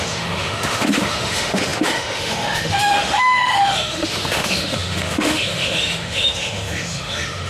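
Caged birds fluttering their wings in quick irregular bursts, with a brief bird call a little after two and a half seconds in.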